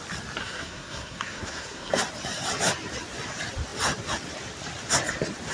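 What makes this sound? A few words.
scratching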